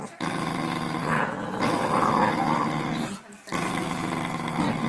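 A corgi growling in long, continuous growls over a toy snake, broken by two short pauses for breath, louder and harsher in the middle.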